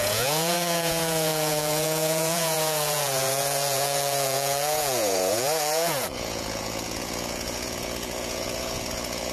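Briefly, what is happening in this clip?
Stihl MS 231 two-stroke chainsaw revving and cutting wood, its pitch sagging under load and recovering. It drops back to idle between several short cuts.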